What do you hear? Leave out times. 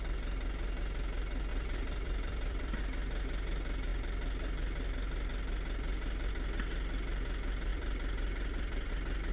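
Diesel engines of heavy road-paving machinery running steadily, with a deep low hum and a steady high tone over it.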